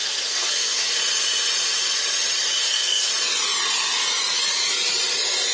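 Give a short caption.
Brazing torch flame hissing steadily on a copper joint as a silver-solder rod is fed in, silver-soldering a refrigerant line onto an air-conditioner A-coil.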